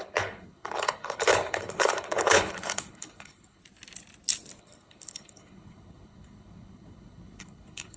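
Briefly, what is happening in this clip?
Hard plastic fishing lures and their treble hooks clattering against a plastic tackle box as they are handled.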